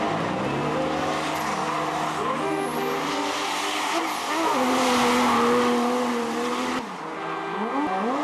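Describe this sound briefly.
A Mercedes W123 drift car's 3.0-litre OM606 straight-six turbodiesel, with an Eaton MP90 supercharger and a Holset HX52 turbo, revving hard up and down while its rear tyres squeal and skid through long sideways slides.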